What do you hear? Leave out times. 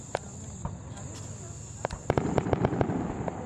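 Aerial fireworks: a few scattered pops.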